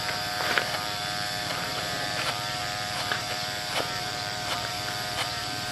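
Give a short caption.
Electric hair clippers buzzing steadily as they cut a boy's hair, with occasional faint clicks.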